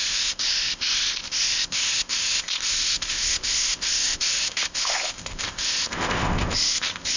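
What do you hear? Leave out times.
Aerosol spray-paint can hissing as black paint goes onto a steel cabinet, in many short chopped bursts.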